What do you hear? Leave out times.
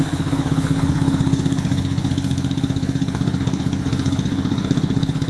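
Small 110 cc single-cylinder ATV engine running steadily in gear, driving the raised rear axle through the chain with the wheels spinning freely. The chain is running in a new chain slider and rubs against it because of runout at the sprocket nut.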